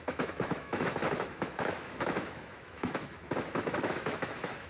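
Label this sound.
fireworks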